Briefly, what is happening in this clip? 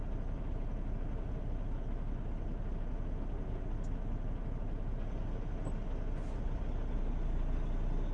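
Semi-truck's diesel engine running with a steady low rumble, heard from inside the cab.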